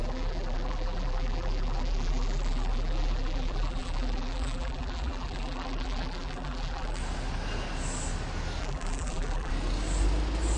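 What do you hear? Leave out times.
City street traffic.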